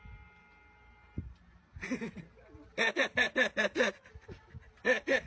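Hearty laughter in quick ha-ha bursts, about five a second, each falling in pitch, beginning about three seconds in with a brief break before it resumes. Before it there is a faint steady tone and a single thump.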